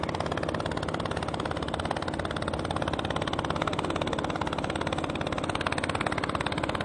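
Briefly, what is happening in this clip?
Small boat's motor running steadily at low revs, an even engine drone with a rapid fine pulse that holds constant throughout.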